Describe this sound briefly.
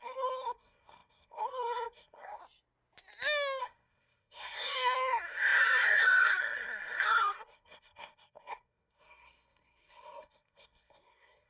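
Infant crying in a run of short, arching wails with brief gaps between them.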